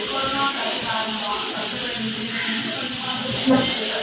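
A duster wiping a whiteboard: a steady rubbing swish in repeated back-and-forth strokes, with one brief louder sound near the end.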